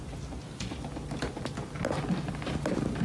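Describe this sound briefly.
A cat scrambling out of a clear plastic storage bin and up a wall: scattered light knocks and scrapes.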